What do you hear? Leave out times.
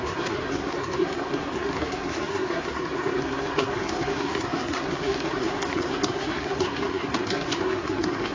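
Thick curry stew simmering and bubbling in a pan while a spatula stirs it, with small clicks and scrapes against the pan.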